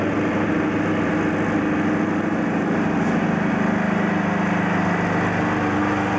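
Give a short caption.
Diesel engine of a loaded logging truck running steadily as it approaches and passes close by, with road and tyre noise.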